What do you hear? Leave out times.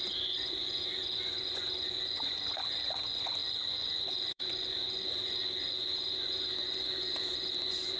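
Steady night chorus of crickets or similar insects, a constant high trilling.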